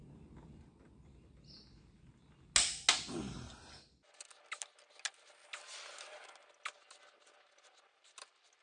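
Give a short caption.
Irregular metallic clicks and clanks of a large ratchet-head wrench and socket working the cylinder head bolts of a Cat 3126B/C7 diesel through the final 90-degree turn of the torque-turn tightening. Late on, a few sharper knocks and one ringing metal clang.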